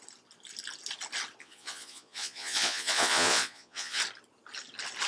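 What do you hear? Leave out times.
Clear plastic bag of seafood boil crinkling and rustling in irregular bursts as its knotted top is handled and worked open, with a few sharp clicks among them.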